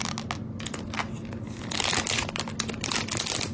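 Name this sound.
plastic bag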